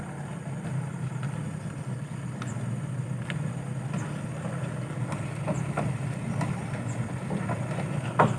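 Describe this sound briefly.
Diesel engine of a Mitsubishi 'umplung' PS100 dump truck running as the truck reverses closer, growing steadily louder, with a few sharp knocks along the way.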